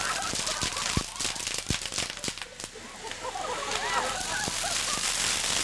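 Fireworks burning in a fire: a steady hissing spray with sharp pops and crackles. Onlookers laugh and hoot at the start and again from about four seconds in.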